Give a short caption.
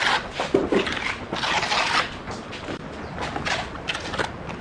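Hand trowel spreading and smoothing a wet white coating over a concrete countertop: a series of irregular scraping strokes of the blade through the coat.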